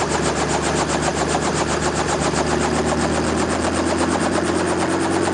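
Robinson R44 Raven II helicopter running on the ground, its two-bladed main rotor turning and its six-cylinder Lycoming piston engine sounding as one loud, rapid, even pulsing over a steady hum. The pitch rises slightly near the end as the rotor speeds up.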